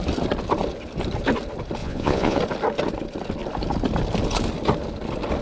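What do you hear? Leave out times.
Specialized Rockhopper hardtail mountain bike rolling downhill over rocky, gravelly singletrack: tyres crunching over loose stones, with many small knocks and rattles from the bike and a steady rumble of wind on the mounted camera's microphone.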